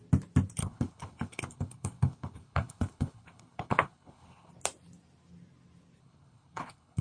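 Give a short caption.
Brush dabbing acrylic paint onto a gelli printing plate.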